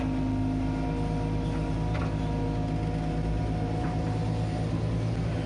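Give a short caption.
Hitachi Zaxis 130 amphibious excavator running steadily at work.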